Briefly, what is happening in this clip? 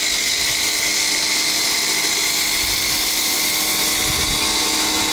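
Pressure washer running a foam cannon: a steady motor-and-pump whine under the hiss of the spray.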